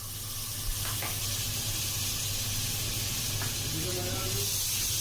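Food sizzling as it fries in hot oil in a pan, stirred with a utensil that gives a few light clicks against the pan.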